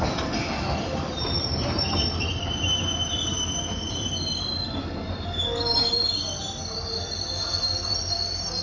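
Passenger coaches of a departing express train rolling past close by, a steady rumble of steel wheels on rail with thin, high-pitched wheel squeal coming and going over it.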